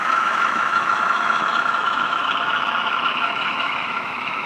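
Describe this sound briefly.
A Class 08 shunter diesel engine sound file, recorded from a real vacuum-braked 08, plays through a model locomotive's small DCC decoder speaker.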